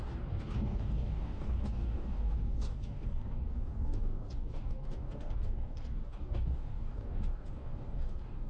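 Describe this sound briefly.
VDL city bus driving, heard from inside the driver's cab: a steady low rumble of running and road noise, with scattered small clicks and rattles.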